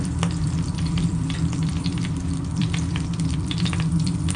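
Oil and melted garlic butter sizzling in a frying pan, with many small, irregular crackling pops over a steady low hum.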